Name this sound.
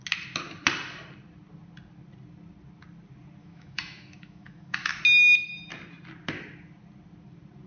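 door alarm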